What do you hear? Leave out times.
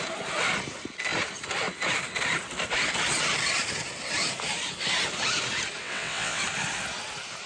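Losi LMT radio-controlled monster trucks climbing a loose dirt slope. Their electric motors whine, the pitch rising and falling with the throttle, over the crunch and scatter of tyres spinning in dirt.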